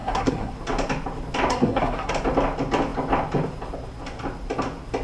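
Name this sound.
scratching tool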